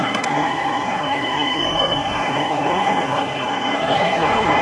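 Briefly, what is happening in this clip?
Steady mechanical drone.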